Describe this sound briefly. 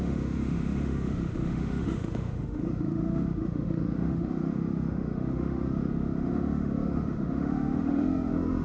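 Dirt bike engine running steadily under way on a rough trail, heard from the bike itself, with rattling and knocks from the bike jolting over the ground.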